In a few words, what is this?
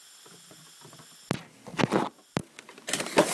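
handling noise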